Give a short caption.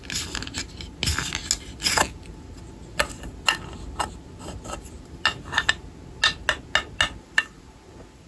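Small plastic toy pieces handled by hand: soft clicks, taps and rubbing as the screw cap of a small plastic toy bottle is twisted off.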